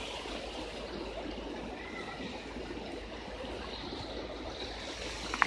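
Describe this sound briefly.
Shallow river running over a stony, pebbly bed: a steady rush and trickle of water.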